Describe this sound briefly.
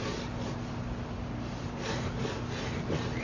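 Stone hand roller (metlapil) scraped back and forth over a stone metate, grinding sugar into cacao paste, in repeated rubbing strokes.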